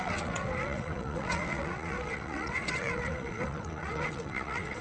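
RC crawler's electric motor and gears whining, the pitch wavering up and down as the throttle is worked over rocks, with scattered sharp clicks.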